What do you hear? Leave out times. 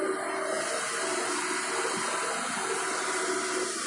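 Forklift with a paper-roll clamp lifting a heavy paper roll.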